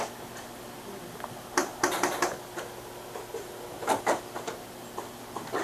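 Airsoft gunfire: scattered sharp snaps, single and in quick clusters of three or four, the busiest about two seconds in and another pair about four seconds in.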